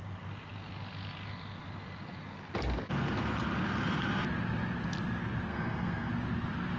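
A steady low hum, then a loud thump about two and a half seconds in, followed by a louder, steady low rumble.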